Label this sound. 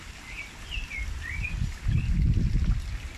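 wind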